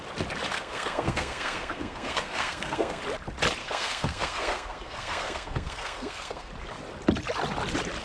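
Double-bladed paddle dipping into and pulling through sea water in irregular strokes, with splashes and water gurgling against the plastic hull of a sit-on-top kayak under way.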